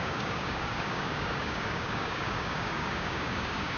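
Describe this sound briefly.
Steady rush of a creek's water running over cascades.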